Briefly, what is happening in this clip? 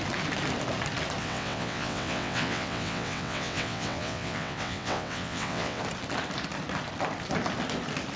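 A group of people patting and tapping their partners' backs with open hands all at once: a dense, irregular stream of soft slaps on cloth, like a back massage done by many pairs together.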